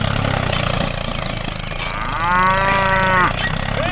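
A cow moos once, a single long call a little past the middle, over the steady low running of a small engine.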